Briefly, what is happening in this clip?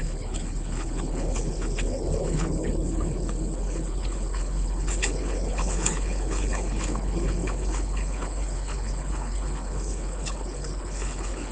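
Steady high-pitched drone of insects, unbroken throughout, with scattered soft clicks and smacks of someone eating by hand close to the microphone.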